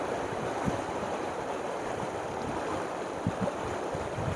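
Steady rushing of the swollen, fast-flowing Ganges in flood, with a few faint low thumps of wind on the microphone.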